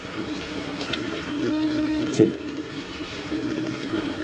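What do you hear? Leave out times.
Small petrol scooter engine running steadily at low speed, a continuous even hum.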